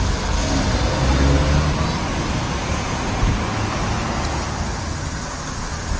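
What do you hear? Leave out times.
Urban street ambience with a steady low rumble of wind on the microphone.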